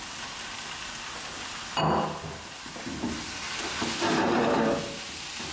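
Chicken livers and hearts sizzling in a hot frying pan with onions and olive oil on high heat. About two seconds in there is a sharp clack, then a slotted metal spatula scrapes and turns the pieces in the pan.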